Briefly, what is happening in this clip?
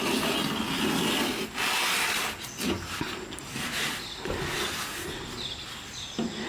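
Knife blade slitting fresh banana leaves along the midrib: a continuous rasping, rustling scrape of steel through leaf.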